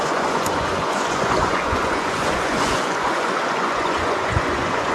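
A small stream's current rushing steadily.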